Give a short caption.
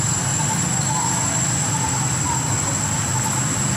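A steady, high-pitched insect drone with faint pulsing chirps beneath it, over a low background hum.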